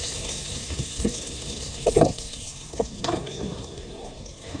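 Chicken shashlik skewers sizzling in shallow oil in a nonstick frying pan, the hiss slowly fading toward the end. A few light knocks come as the skewers are handled and lifted out of the pan.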